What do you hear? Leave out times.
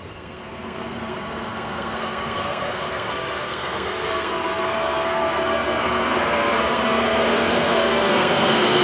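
Boeing 737-800's CFM56 jet engines running with a whining hum.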